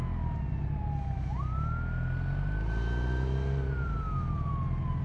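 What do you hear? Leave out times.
Police siren wailing.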